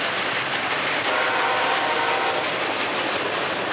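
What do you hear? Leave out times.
Autorack freight cars of a Florida East Coast Railway train rolling past, with a steady rumble and clatter of wheels over the rails.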